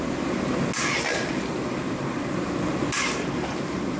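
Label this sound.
spatula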